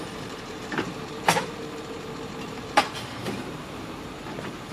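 Tow truck running, with four sharp knocks over it, the loudest about one and a half seconds in and at three seconds.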